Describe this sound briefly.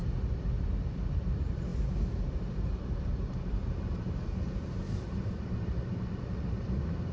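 Car driving over a snow-covered road, heard from inside the cabin: a steady low rumble of engine and tyre noise.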